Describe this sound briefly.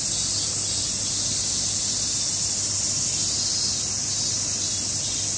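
Steady, high-pitched insect chorus over a low outdoor hum, unchanging throughout.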